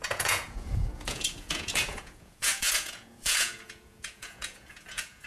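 Empty spoked metal film reels clanking and clinking against each other as they are handled, a run of sharp knocks with the loudest about two and a half and three and a half seconds in.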